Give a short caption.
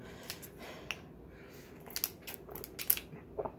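Thin plastic water bottle crackling and clicking in the hand as someone drinks from it.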